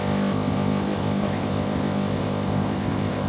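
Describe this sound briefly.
Goodman 96% gas furnace running: a loud, steady, low rushing rumble of its burners and fans, heard close to the open cabinet.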